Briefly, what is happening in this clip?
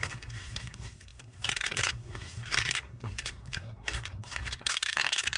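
A small loose piece of snapped plastic rattling and sliding about inside an opened HP Pavilion laptop's chassis as the laptop is tilted and turned, mixed with the scrape of hands on the plastic case. It comes in several bursts of rattling and scraping.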